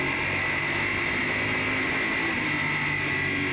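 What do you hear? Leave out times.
Modified race car's V8 engine heard from inside the cockpit, loud and steady, its pitch climbing under throttle and dropping back in long repeating cycles as the car laps the track.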